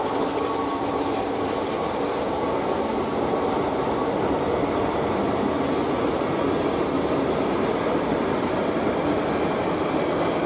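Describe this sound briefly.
Freight train wagons (tank cars, covered and open goods wagons) rolling past on the track: a steady rumble of wheels and running gear, with thin ringing tones of wheel squeal over it.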